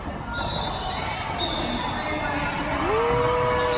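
Roller skate wheels squeaking on a wooden gym floor: several short high squeaks over the hall's crowd noise. A long held call from a voice starts about three seconds in.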